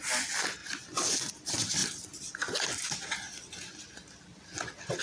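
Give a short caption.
Cardboard mascara box handled on a tabletop.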